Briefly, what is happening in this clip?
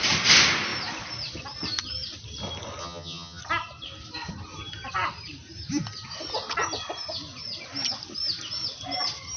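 Chickens nearby.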